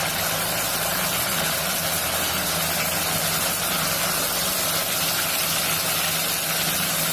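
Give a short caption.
Ghevar batter frying in very hot ghee in a steel pot, the ghee sizzling and bubbling loudly and steadily, with a steady low hum underneath.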